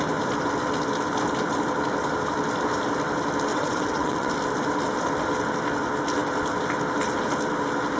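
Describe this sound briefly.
Steady mechanical hum made of several fixed tones over a hiss, unchanging throughout, like machinery running continuously.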